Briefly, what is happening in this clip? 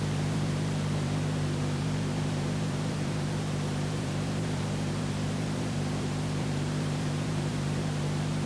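Steady hiss with a low electrical hum underneath and nothing else: the background noise of a silent old film's video transfer.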